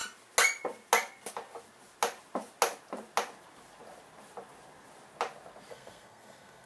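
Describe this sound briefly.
Sharp, irregular clicks and knocks of hand work with a screwdriver on a backpack blower's plastic frame and its screws.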